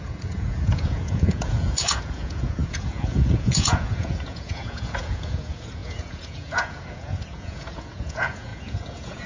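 Wheeled antique cannons firing: two sharp blasts, one about one and a half seconds in (doubled) and one about three and a half seconds in, over a low rumble.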